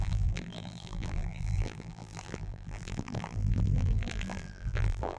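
Footsteps of someone walking on dirt ground, irregular scuffs and steps over a low rumbling noise, loudest about three and a half seconds in.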